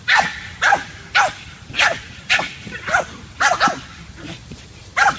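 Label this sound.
dog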